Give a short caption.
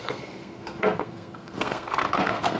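A cardboard trading card box being handled and opened by hand: several short bursts of scuffing, tapping and scraping as the lid flap is worked loose and lifted.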